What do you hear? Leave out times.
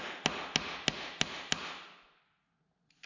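Ratchet wrench and hand tools working on a motorcycle's front sprocket nut and chain.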